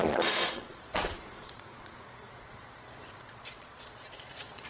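Small metal parts and tools clattering and jingling as they are handled on a workbench. A loud clatter with a short metallic ring comes just after the start and a single knock follows about a second later. Lighter jingling clicks come near the end.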